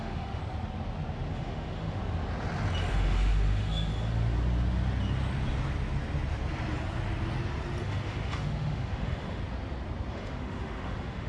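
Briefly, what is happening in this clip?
Town street traffic.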